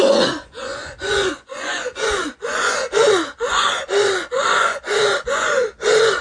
Fast Breathing
Part of Screaming/Vocal horror pack. Might be useful for a horror game of some sort, or for after a running scene.